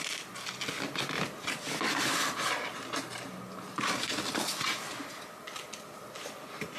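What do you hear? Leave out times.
Handling a cardboard shipping box: irregular rustles, taps and knocks on the cardboard.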